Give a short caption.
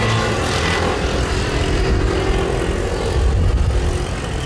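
Low, steady drone of a distant engine.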